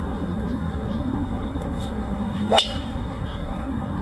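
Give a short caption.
A golf driver striking a teed ball.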